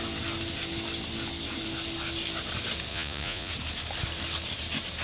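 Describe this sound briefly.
American Bully pit bulls panting, a continuous run of quick breathy strokes, with a faint steady hum underneath.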